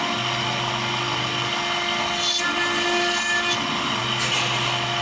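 CNC router spindle running a small cutter into a brass plate under a stream of coolant, a steady machine whine. Its tones shift in a repeating cycle about every four seconds as the cutter works through each pass, with brief hissy bursts between.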